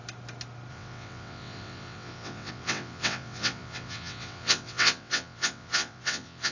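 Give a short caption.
Sharp, light clicks of a small black plastic part being worked by hand onto a metal rod of a Pitney Bowes DA75S feed elevator.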